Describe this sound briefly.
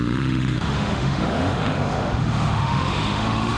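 Motocross dirt bike engines revving hard and backing off on the track, the pitch climbing and dropping again and again.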